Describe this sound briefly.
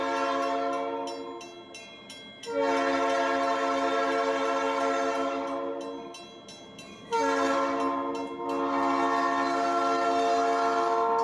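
Grade-crossing warning bell ringing in steady, rapid strikes.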